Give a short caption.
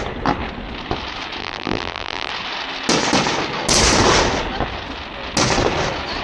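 Fireworks display.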